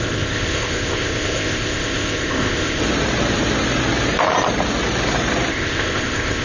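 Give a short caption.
An impact wrench tightening a car wheel's lug nuts in several short bursts.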